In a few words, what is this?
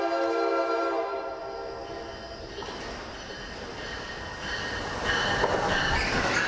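passenger train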